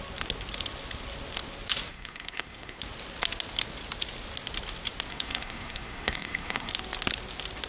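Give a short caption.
Wood campfire crackling.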